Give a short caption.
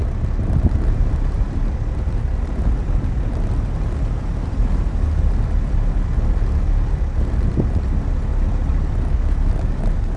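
A car driving along, heard from inside the cabin: a steady low rumble of engine and tyres on the road, with a few slightly louder bumps along the way.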